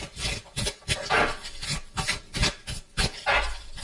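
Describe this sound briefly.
Oracle cards being shuffled and handled by hand: irregular rubbing and riffling.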